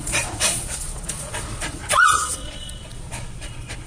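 Small dog panting in quick, even breaths, with one short, loud, high-pitched yelp about two seconds in.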